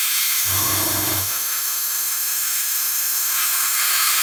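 Airbrush spraying thinned acrylic paint: a steady hiss of air and paint. A short low hum comes in twice, about a second each time.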